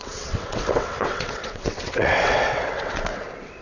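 Books and a fanzine being handled on a table: a few light knocks and a longer soft rustle of paper about two seconds in.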